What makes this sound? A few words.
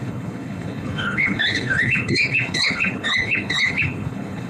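cockatiel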